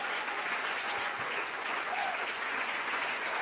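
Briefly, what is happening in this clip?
Audience applauding steadily, a dense crackle of clapping, with a few faint voices calling out.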